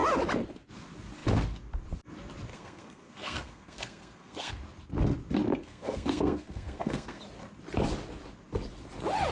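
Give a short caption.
Backpack zipper being pulled open and shut in short rasping strokes, with rustling and a few thuds of gear being packed into the bag.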